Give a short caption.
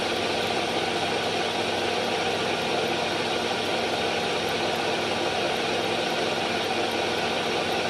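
Schaublin 102VM lathe running, with an indexable-insert turning tool cutting into the spinning workpiece: a steady machining noise with a faint, evenly repeating high tick.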